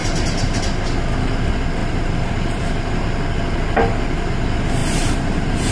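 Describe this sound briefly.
Stick broom (walis tingting) sweeping dry leaves across concrete.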